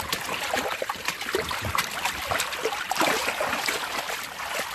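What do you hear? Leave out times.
Shallow water trickling along a concrete channel, with many small splashes as golden retrievers wade through it.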